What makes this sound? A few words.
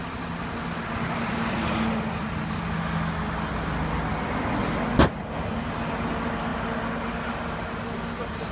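traffic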